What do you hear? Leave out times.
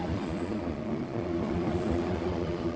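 Electric double-deck RER D commuter train pulling out of the station and gathering speed past the platform. Its motors give a rising whine over the steady rumble of the wheels on the rails.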